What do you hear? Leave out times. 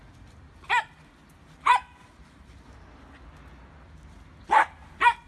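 Wire fox terrier barking at a rabbit in a hutch: four short barks in two pairs.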